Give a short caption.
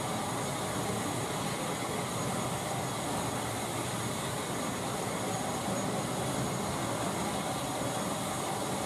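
Wings Air ATR 72 turboprop's engine running steadily while the aircraft stands at the gate: a continuous rumble and whine with steady high tones, no change in pitch or level.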